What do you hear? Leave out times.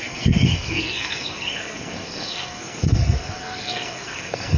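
A few soft, low handling thumps, about four in all, while small parts are handled, with faint bird chirps in the background.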